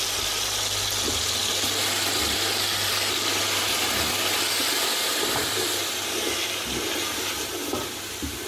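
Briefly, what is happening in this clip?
Onion-tomato masala with ground spices frying in oil in a steel pot: a steady sizzle over a low hum.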